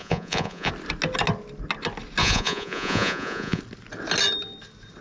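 Irregular metallic clicks, knocks and clinks of motorcycle brake parts and tools being handled, a few of them ringing briefly. It sounds like the dirt bike's failed brake being examined after its pad came loose.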